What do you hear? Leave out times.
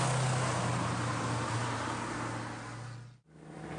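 A run of 1960s sports cars passing one at a time through a bend, among them a Ford Cobra, an MGB and an Austin-Healey 3000 MkIII. Each engine is heard running under way as it approaches. The sound cuts off sharply between one car and the next, and one engine rises in pitch as it accelerates.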